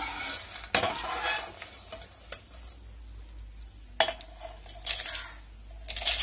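A steel ladle scrapes and clinks in a pan while scooping dry-roasted peanuts, then the peanuts rattle as they are tipped into a steel mixer jar. There are a few sharp clinks early on and several louder rattling pours in the second half.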